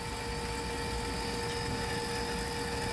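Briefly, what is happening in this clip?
AirDog II-4G DF-165 fuel lift pump, a brushed DC electric pump, running with a steady hum and a constant whine in two tones over a low rumble. It is pretty quiet, running smoothly with about 6,000 miles on its motor tower.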